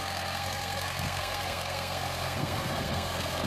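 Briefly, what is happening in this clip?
Ford 5000 tractor's four-cylinder gas engine idling steadily.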